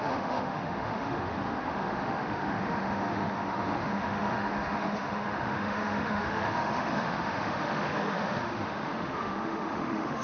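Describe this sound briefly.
Diesel engines of semi-trucks pulling trailers at low speed, a steady engine drone with tyre and road noise.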